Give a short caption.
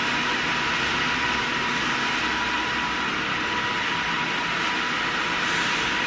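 Stone-cutting machinery running steadily.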